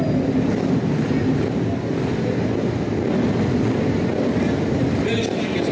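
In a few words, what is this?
motorcycle engines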